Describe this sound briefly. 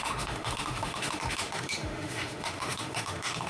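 A metal spoon clinking and scraping against a glass bowl while stirring and mashing a thick avocado tartar sauce, in bursts of rapid clicks with short pauses between.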